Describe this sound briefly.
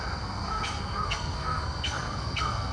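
Japanese green woodpecker calling in several bouts of quick, repeated, falling notes, over a steady high-pitched insect drone.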